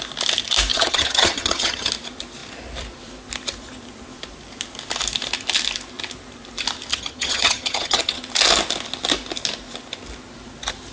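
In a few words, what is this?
card pack wrapper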